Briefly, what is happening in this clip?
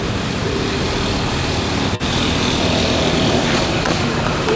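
Steady outdoor background noise, an even hiss and rumble.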